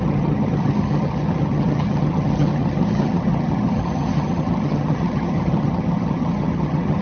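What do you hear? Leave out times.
Cummins ISL9 inline-six diesel engine of a NABI 40-SFW transit bus, heard from inside the bus, running with a steady hum.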